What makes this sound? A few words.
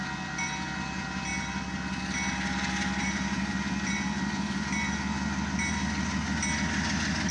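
train bell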